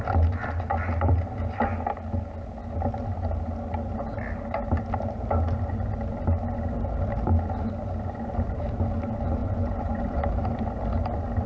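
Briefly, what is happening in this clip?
Steady rolling drone of a small vehicle riding along paved paths.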